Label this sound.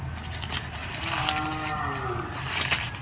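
cow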